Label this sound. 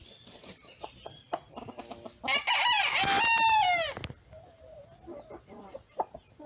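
chicken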